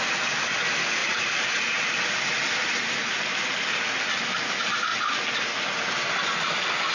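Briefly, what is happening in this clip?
Triang or Lima model trains running.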